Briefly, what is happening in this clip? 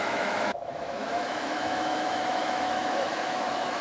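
A blower running steadily with a rushing noise and a high whine, forcing air up a long downspout pipe to blow leaves and debris out of a roof gutter.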